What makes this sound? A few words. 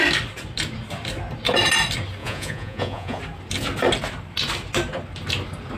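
spoon and dish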